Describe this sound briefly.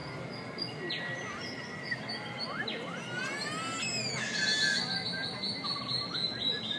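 Bird-like chirps, whistles and rising squeaks over a thin steady high tone.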